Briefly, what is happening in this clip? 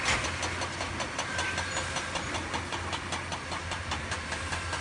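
Diesel engine of a tracked excavator running steadily under load while digging, a deep drone with a fast even pulse.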